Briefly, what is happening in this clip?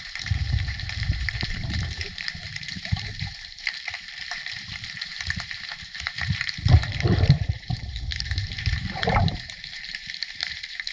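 Underwater ambience picked up through a camera housing.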